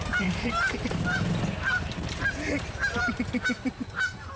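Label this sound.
goose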